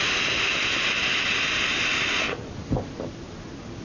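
Steady hiss of a long draw on a Joyetech Cuboid Mini sub-ohm vape as its 0.25-ohm stainless steel notch coil fires, cutting off abruptly about two and a half seconds in. Near the end there is one faint small sound, then near silence during the exhale.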